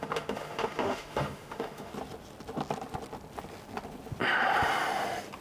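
Light plastic clicks and ticks as a plastic pry tool works the clips along the edge of an all-in-one PC's back cover, followed near the end by a hiss about a second long.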